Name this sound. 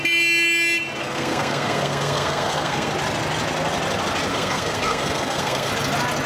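car horn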